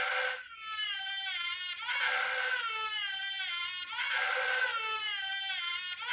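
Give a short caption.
A baby crying.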